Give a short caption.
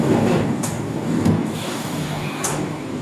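Sliding passenger doors of a stopped Keihan train closing.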